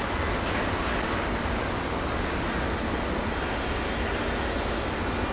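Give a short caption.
JR Freight EF510 electric locomotive hauling three flat wagons, moving off slowly across the yard: a steady rumbling noise.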